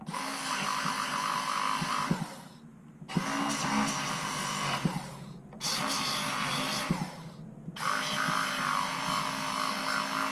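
Handheld power sanding tool run in four bursts of a few seconds each, with short pauses between. A steady motor whine carries a grinding noise as it sands down the corners of the scabbard's mounting pieces so that they seat and their holes line up.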